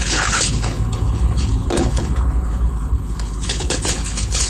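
Light handling noises of paper seed packets being sorted and opened: scattered soft clicks and rustles, with a sharper click about two seconds in and a quick run of them near the end.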